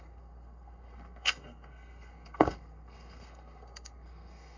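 A roll of adhesive tape is handled and a small piece torn off: two short, sharp sounds about a second apart, the second louder.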